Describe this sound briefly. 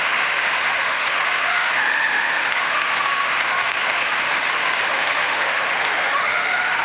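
A large audience applauding steadily, with scattered voices calling out over the clapping.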